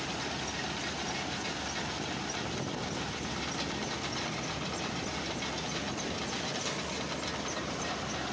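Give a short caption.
Massey Ferguson MF 186 combine harvester running close up while threshing wheat: a steady engine hum under the continuous rattle and rush of the machine's working parts.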